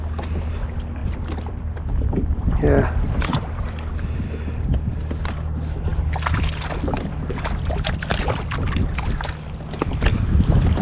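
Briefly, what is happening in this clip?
Wind buffeting the microphone over open sea, with knocks, rustles and clatter of handling on a plastic fishing kayak as a hooked mackerel is landed and unhooked.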